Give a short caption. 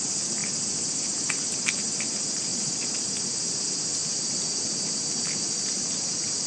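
Cat eating a chunk of wet canned cat food from a plate: faint scattered chewing and licking clicks over a steady high hiss.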